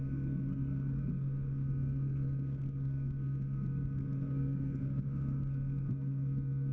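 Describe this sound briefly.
Scarab performance boat's inboard engine running steadily under way, a loud, even drone over a low rush of wind and water.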